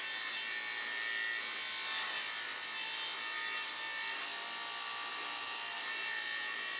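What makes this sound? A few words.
table saw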